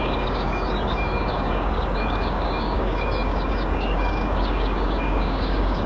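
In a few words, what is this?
birds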